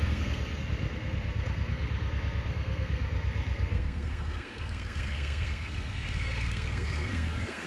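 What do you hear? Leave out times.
Władimirec T-25 tractor's two-cylinder air-cooled diesel engine running steadily.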